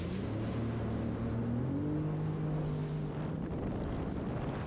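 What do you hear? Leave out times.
Jet ski engine running under way, its pitch rising and falling as the throttle is worked. Water spray and wind rush over the microphone.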